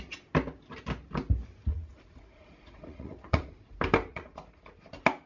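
Irregular metallic clicks and clunks from a Remington 11-87 semi-auto shotgun's action and trigger group, with a few heavier knocks in the first two seconds, as the parts are worked by hand to free a live shell stuck under the carrier.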